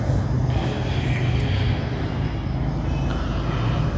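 A steady low rumble with faint background noise.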